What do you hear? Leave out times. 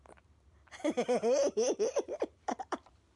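Baby babbling and squealing in three bursts of quick, choppy vocal sounds.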